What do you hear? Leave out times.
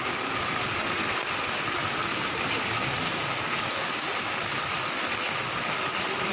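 Heavy monsoon rain pouring steadily onto a flooded street, an even, unbroken hiss of falling water.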